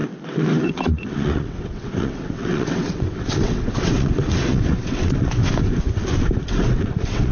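Hurried footsteps crunching through dry pine straw and fallen leaves, about two steps a second, starting about a second in.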